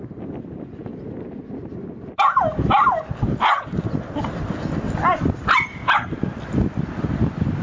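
Small dog giving sharp warning barks and yelps at a larger dog to back off: several short calls in two bursts, starting about two seconds in, the pitch dropping within some calls.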